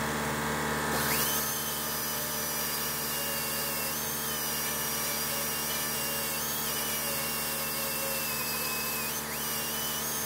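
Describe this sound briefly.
Small high-speed power grinder running steadily, grinding down weld beads on a sheet-metal patch panel.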